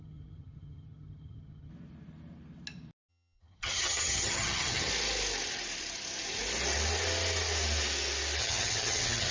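Car engine running with its accessory drive belt turning on the pulleys, the belt in normal condition. It idles steadily for about three seconds and cuts out briefly. It then returns much louder and noisier, with the engine speed rising and falling.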